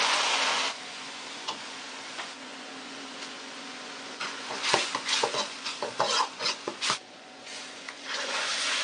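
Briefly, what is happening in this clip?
A ladle stirring green onions and stock in a hot wok over a gas burner while the ankake sauce for tenshinhan is made.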